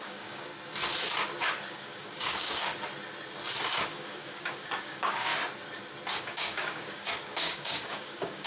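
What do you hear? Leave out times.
Kitchen knife cutting an onion on a plastic cutting board: a few slower slicing strokes first.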